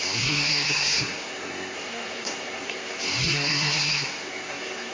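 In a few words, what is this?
vibration motor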